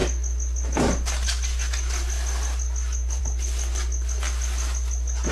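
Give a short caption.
A cardboard box and a white foam packing block being handled.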